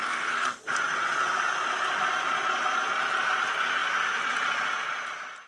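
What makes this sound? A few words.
model train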